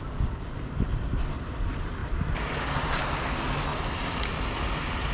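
Wind buffeting the microphone: a gusty low rumble, with a wider hiss coming up about halfway through and a single sharp click shortly after.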